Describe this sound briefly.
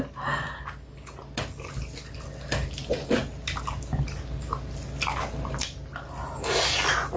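Close-up eating sounds: wet chewing and biting.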